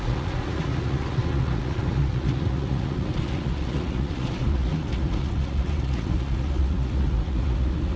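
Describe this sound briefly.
Automatic car wash heard from inside the car's cabin: water spray beating on the windshield and body over a steady low rumble.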